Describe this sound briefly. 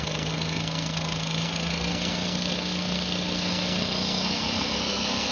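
The 466-cubic-inch turbocharged diesel engine of an Allis-Chalmers Hot Farm pulling tractor runs hard, pouring out black smoke, as it drags the weight sled down the track.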